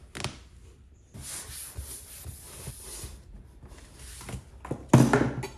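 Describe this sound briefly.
A bamboo cutting board being handled and pressed down by hand onto double-sided tape on a plywood surface.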